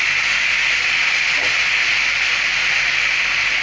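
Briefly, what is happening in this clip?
Moringa drumstick pieces, green beans and tomato sizzling in a frying pan while a spatula stirs them, with scattered scrapes and taps of the spatula on the pan.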